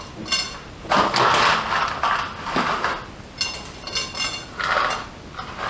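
Plastic pouch of dried goji berries crinkling and rustling in several short bursts as the berries are shaken out and picked from it by hand.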